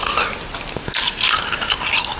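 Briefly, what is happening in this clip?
Biting into and chewing packed real snow from a snowball, close to the mouth.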